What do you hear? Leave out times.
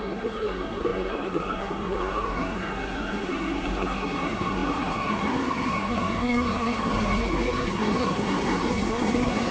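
Madrid Metro train arriving and braking at a platform. Its motor whine falls in pitch and levels off as the train slows, over a rumble that slowly grows louder.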